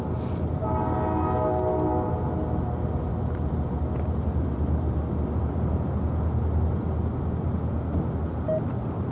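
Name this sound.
train horn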